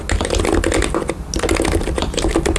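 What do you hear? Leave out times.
Typing on a Heavy-9 Topre-style keyboard with Deskey sliders and rubber domes on a stainless steel plate, dampened with wool felt.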